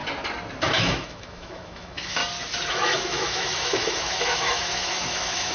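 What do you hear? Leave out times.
Cereal-crusted French toast frying in a nonstick pan.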